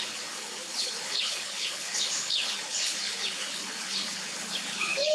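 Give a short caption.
Birds chirping: many short, falling chirps scattered over a steady outdoor hiss.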